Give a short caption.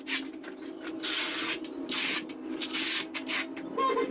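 Steel trowel scraping through cement-based tile adhesive on a concrete floor in many quick, uneven strokes, as the mortar is spread out and combed into ridges with a notched trowel.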